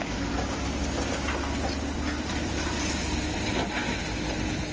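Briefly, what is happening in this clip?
Rubble Master mobile compact crusher running, with broken concrete rattling and crunching through it and excavator engines working alongside. The noise is loud and steady.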